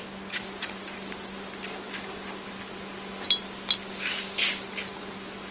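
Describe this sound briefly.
Netherland dwarf rabbit biting and chewing a whole apple: a series of small crisp crunches.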